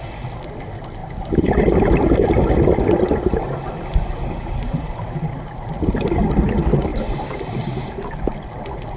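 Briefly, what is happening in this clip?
Scuba diver breathing through a regulator.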